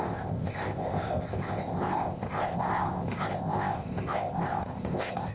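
Metal spoon stirring thickened milk in an aluminium pot, scraping the pot in repeated soft strokes about two or three a second, over a low steady hum. The sugar is being stirred in so that it dissolves without lumps.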